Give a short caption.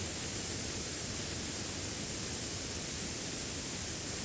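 Compressed air hissing steadily out of a paint spray gun held fully open, bleeding the compressor tank down from 140 to 120 psi through an aftermarket high-flow quick-connect fitting.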